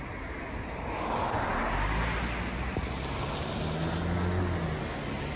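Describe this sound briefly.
A car drives past on the street.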